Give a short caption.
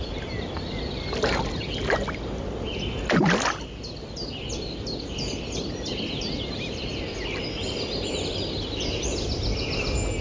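Outdoor lakeside ambience with birds calling.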